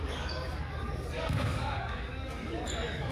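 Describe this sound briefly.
Volleyball being struck and bouncing on a hardwood gym floor.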